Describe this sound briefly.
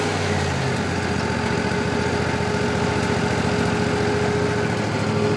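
Wood-Mizer LT40 band sawmill running, its band blade sawing lengthwise through a poplar cant with a steady engine note under a dense hiss.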